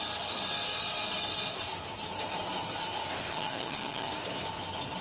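A 762 mm narrow-gauge electric railcar of the Sangi Railway Hokusei Line running, heard from inside the car. Steady running noise with high ringing tones that fade about two seconds in, then a few clicks of the wheels over the rail.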